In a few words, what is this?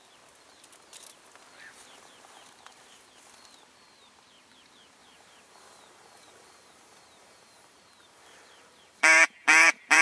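duck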